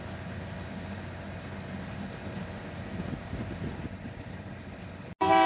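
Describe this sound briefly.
A diesel railcar idling at the platform with a steady low engine hum.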